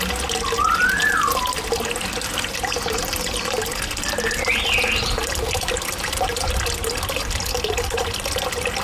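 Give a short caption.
An African grey parrot whistling in the background.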